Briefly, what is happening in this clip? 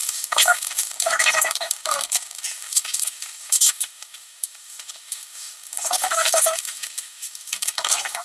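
An LCD monitor panel being taken apart with a screwdriver and by hand: light clicks and scrapes of screws, metal casing and plastic.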